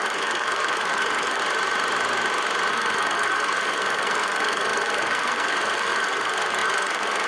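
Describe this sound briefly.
8mm film projector running: a steady mechanical whir and clatter with a constant high whine.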